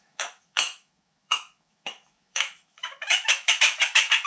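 Wooden kendama ball knocking against the wooden ken. There are a few separate sharp clicks, then from about three seconds in a fast run of knocks, about eight a second.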